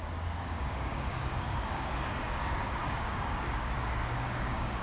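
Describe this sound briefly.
Road traffic: cars and a city bus running past, with steady engine rumble and tyre noise.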